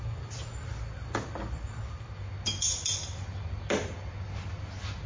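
Hand tools clinking against the bolts and nuts of a hand-truck wheel rim as it is taken apart: a few sharp clicks, the loudest about four seconds in, over a steady low hum.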